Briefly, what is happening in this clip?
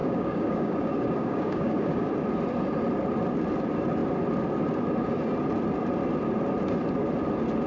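Airbus A320's CFM56 turbofan engines at takeoff thrust, heard inside the passenger cabin: a loud, steady rush with several steady whining tones above it, through the takeoff roll and liftoff.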